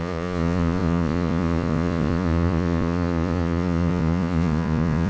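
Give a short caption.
Car engine running as the car drives through a hairpin bend on a narrow mountain road.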